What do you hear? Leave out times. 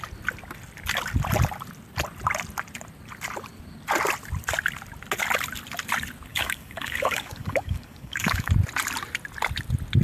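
Wet mud and shallow water squelching and sloshing in irregular bursts as hands dig through the mud and feet shift in it.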